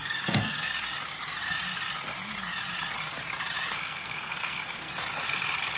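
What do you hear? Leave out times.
Electric drive motors and gearbox of a small double-sided stunt RC car whirring with a thin whine, starting and stopping again and again as it drives, with its tyres scrubbing on artificial turf.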